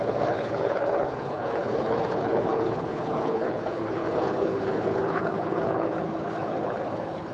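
Beriev Be-200 amphibious jet flying over, its twin turbofan engines making a steady drone with slowly shifting tones.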